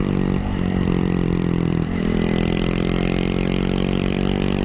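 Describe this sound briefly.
Honda Monkey 125's single-cylinder engine running on the move.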